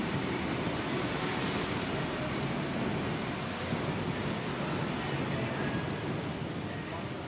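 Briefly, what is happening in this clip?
Military truck engines running, a steady low rumble filling an enclosed concrete underpass.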